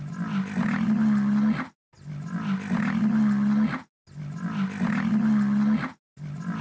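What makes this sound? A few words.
rhinoceros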